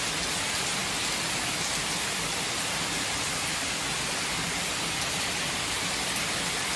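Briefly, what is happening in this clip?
Heavy rain pouring down on asphalt and parked cars: a dense, steady hiss that never lets up.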